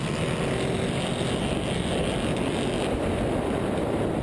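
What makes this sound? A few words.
truck engine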